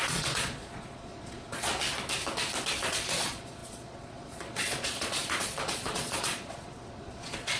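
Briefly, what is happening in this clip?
A deck of Rider–Waite tarot cards being shuffled by hand, the cards clicking against each other in four bouts of rapid clicks with short pauses between.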